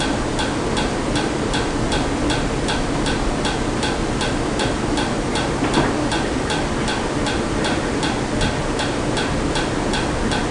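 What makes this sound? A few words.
ceiling fan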